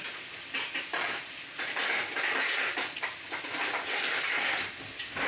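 Metal kitchen utensils clattering, a series of sharp clinks and knocks, over a ribeye frying in butter in a pan.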